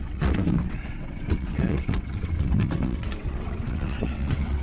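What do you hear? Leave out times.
Steady low rumble on a fishing boat at sea, with scattered knocks and clatter from gear and the catch being handled on the aluminium deck.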